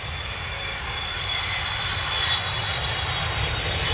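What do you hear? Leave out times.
Jet airliner engines: a steady low rumble with a high fan whine, growing louder.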